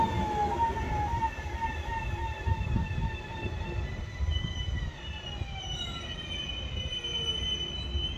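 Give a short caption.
BM 72 electric multiple units running through the station, with low rumble throughout.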